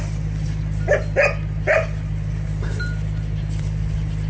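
A dog barking three short times in quick succession, between a half and one and a half seconds in, after a fainter bark at the start, over a steady low hum.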